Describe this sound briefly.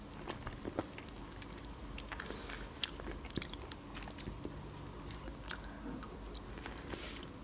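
Close-miked mouth sounds of someone eating cherries: biting and chewing, with scattered soft wet clicks.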